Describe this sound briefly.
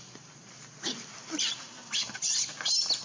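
Baby macaque giving shrill distress squeals.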